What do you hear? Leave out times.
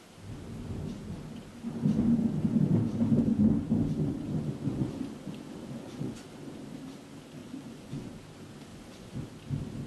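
Thunder rolling.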